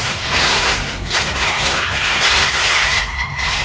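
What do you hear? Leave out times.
Rustling and clicking of things being handled on a desk.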